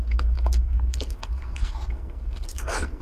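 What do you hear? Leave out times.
Close-miked mouth sounds of someone eating soft cream cake: irregular wet smacks and clicks of chewing, with a spoon scraping into the cake inside its plastic wrap. A steady low hum runs underneath.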